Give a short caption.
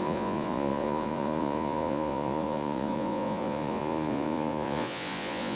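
A JR 485-series electric train creeps into a station platform and stops.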